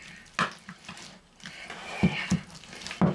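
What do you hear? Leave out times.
Cottage cheese and raw egg being squeezed and mashed by hand in a small plate: soft wet squelching, broken by a few sharp knocks on the plate.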